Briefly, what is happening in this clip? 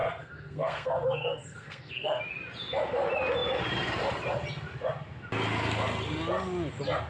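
Metal clinks of a T-wrench on a scooter's final-drive gear-oil drain bolt as the old gear oil is drained, with birds chirping throughout.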